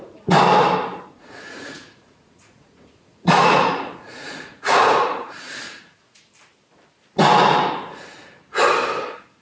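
A person breathing hard from exertion: about five sharp, forceful exhales, each trailing off and followed by a softer breath.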